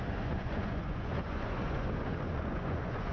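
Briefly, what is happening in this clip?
Wind noise on the rider's microphone with a KTM Duke 690's single-cylinder engine running underneath while the motorcycle is ridden.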